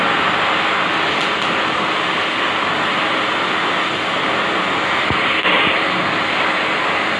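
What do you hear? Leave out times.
Stick-welding arc crackling and hissing steadily as steel chain links are welded onto a round steel plate.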